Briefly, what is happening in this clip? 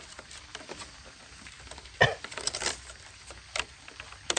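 Split bamboo strips clicking and knocking together as they are handled and woven into a cone-shaped bamboo fish trap: irregular light taps and clatters.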